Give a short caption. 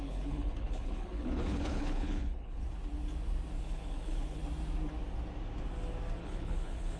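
Caterpillar 120K motor grader's diesel engine running under load, heard from inside the cab, its speed rising and falling as the blade works.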